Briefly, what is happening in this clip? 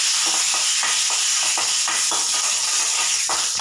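Chopped onions and dried red chillies sizzling loudly in hot oil in a small kadai as a tempering for sambar, stirred with a spoon that clicks against the pan.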